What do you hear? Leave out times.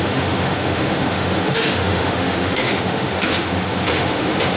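Flat rice noodles sizzling in a wok over high heat, stirred and tossed with a metal spatula that scrapes and clacks against the pan.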